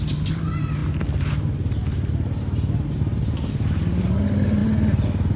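Dogs growling low, with a bird giving a quick run of about six high chirps about one and a half seconds in. In the second half a small motorbike engine comes closer.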